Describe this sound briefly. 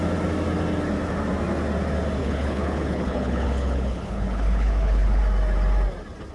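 Heavy diesel engines of earth-moving machinery working under load.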